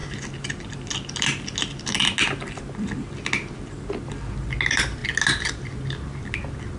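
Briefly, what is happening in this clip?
Calico cat chewing a crunchy treat: crisp crunches in short clusters, with brief pauses between bites.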